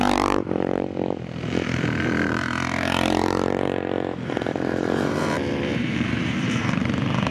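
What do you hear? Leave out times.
Vintage motocross bikes racing, several engines at once revving hard and easing off as they rise and fall in pitch over and over.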